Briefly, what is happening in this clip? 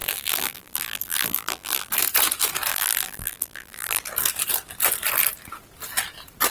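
Small plastic zip-lock bags of diamond painting drills being picked up and shuffled together, giving an irregular crinkling and rustling of thin plastic with short pauses between handfuls.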